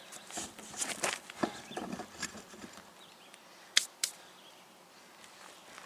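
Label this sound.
car wheel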